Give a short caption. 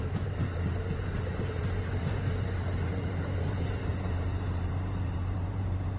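Amtrak train's Amfleet passenger cars passing at speed, wheels clicking rapidly over the rail joints with a hiss.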